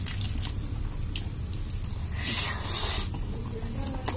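Wet squishing of rice and dal being mixed by hand on a plate, with small scattered clicks and one louder squelch lasting about a second a little past halfway.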